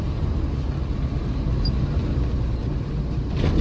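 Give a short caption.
Car engine running and road noise at steady speed, heard from inside the cabin.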